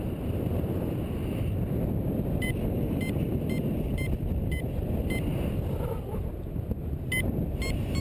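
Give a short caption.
Steady rush of airflow over a camera microphone in paraglider flight, with a variometer's short high beeps coming in runs, the sign that the glider is climbing in lift.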